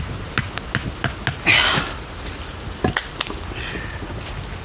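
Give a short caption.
Knife cutting at a thin green bamboo stick.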